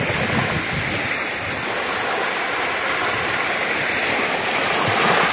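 Small sea waves breaking and washing up a pebble beach in a steady hiss, with wind buffeting the microphone in low rumbles. A wave washes in louder near the end.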